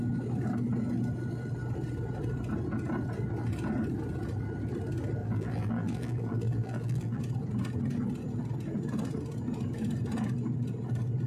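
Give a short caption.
Turboprop airliner's engines and propellers droning steadily, heard from inside the cabin as the aircraft rolls along the runway.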